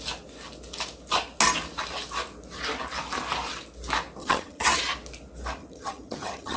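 Wooden spoon stirring a thick chili-paste seasoning sauce in a nonstick wok: a run of irregular short scraping strokes against the pan.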